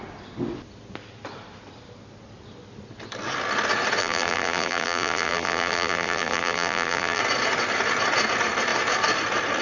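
A mechanism of coloured plastic wheels, pulleys and gears built into a violin case, running with a fast, even rattle and a high whine for about six seconds, then stopping. A few light handling clicks come before it.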